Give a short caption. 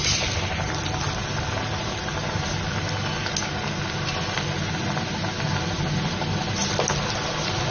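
Cassava vadai frying in hot oil in a kadai, the oil bubbling and sizzling steadily, with a few brief clicks along the way.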